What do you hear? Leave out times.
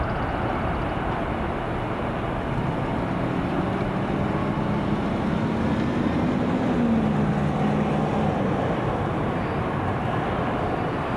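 Steady jet engine noise from an American Airlines Boeing 777 lining up and starting its takeoff roll.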